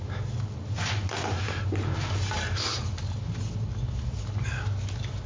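Steady low hum with a few short knocks and rustles of objects being handled and stacked on a desk, sharpest about one and three seconds in.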